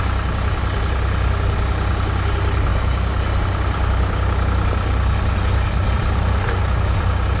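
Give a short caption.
Ford 3000's 2.9-litre three-cylinder diesel engine running steadily at close range.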